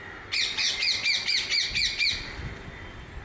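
Rose-ringed parakeets screeching: a fast run of about ten harsh, falling calls starting about half a second in and lasting nearly two seconds.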